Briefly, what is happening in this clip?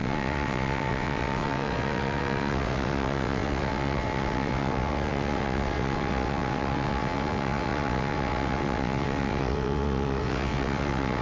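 Sportbike engine running at a steady cruise under heavy wind noise on the helmet microphone. Its pitch creeps up and drops back a few times.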